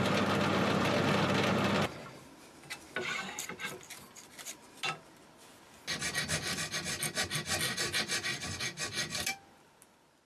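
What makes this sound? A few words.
drill press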